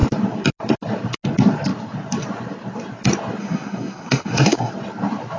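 Computer keyboard keys clicking at an irregular, unhurried pace as text is typed, about two keystrokes a second with a few sharper taps among them.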